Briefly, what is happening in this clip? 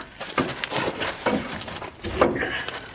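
A heavy steel coil spring being pried and turned into its seat on a van's front suspension.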